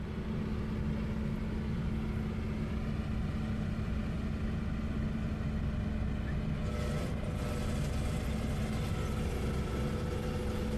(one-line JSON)
{"title": "Field, Amners Farm, Burghfield, UK - The baling machine", "date": "2017-05-06 12:59:00", "description": "This is the sound of the baling machine, which is a massive mechanism, mounted on a trailer, attached to a tractor. It lifts up a bale of straw and then tightly wraps it in plastic; the whirring sound is of the arms stretching and wrapping plastic tightly around the bale. It is a slightly terrifying and very noisy sound, but also I imagine this device to be essential when it comes time to bale up the straw.", "latitude": "51.42", "longitude": "-1.02", "altitude": "40", "timezone": "Europe/London"}